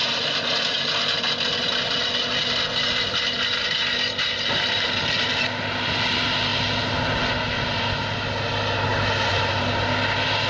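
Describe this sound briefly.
John Deere 8345R tractor's diesel engine running steadily under load while pulling a disc cultivator through stubble, together with the noise of the discs working the soil.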